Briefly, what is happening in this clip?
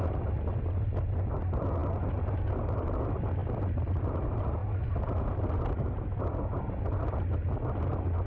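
Wind buffeting the microphone of a handlebar-mounted camera on a road bike travelling at about 50 km/h: a loud, steady low rumble, with road and tyre hiss above it.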